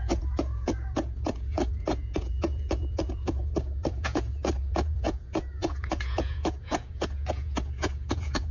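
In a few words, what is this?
knocking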